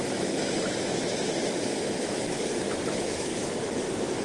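Steady rushing outdoor noise of wind and water around a small open boat, with no distinct event standing out.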